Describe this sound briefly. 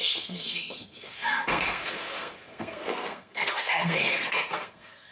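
Glass dishes and bowls clinking and knocking as they are handled and set down among other glassware on a wooden table.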